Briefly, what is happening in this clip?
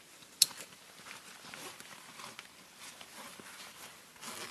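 Rustling and handling of a backpack as gear is rummaged through.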